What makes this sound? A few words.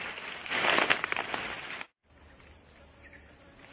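rustling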